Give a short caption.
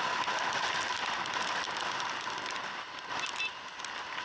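Riding noise on a Suzuki Address 110 scooter in the rain: a steady rush of wind and wet-road hiss on the microphone.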